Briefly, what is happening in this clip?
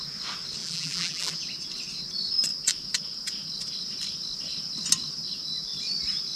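A steady high trill of insects running throughout, with scattered soft clicks and rustles of potatoes being handled in wood ash and a plastic bag.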